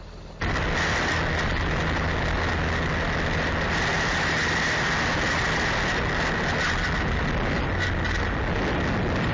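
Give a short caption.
Quicksilver GT500 ultralight's engine running at high power under a heavy rush of wind on a wing-mounted camera during the takeoff roll, with a steady whine on top.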